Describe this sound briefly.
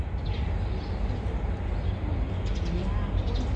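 Park birds calling in short repeated bursts of high chirps over a steady low rumble.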